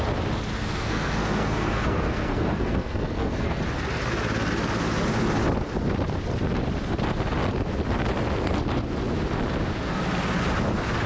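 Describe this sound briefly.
Helicopter running overhead: a steady low rotor and engine hum under heavy rotor downwash buffeting the microphone.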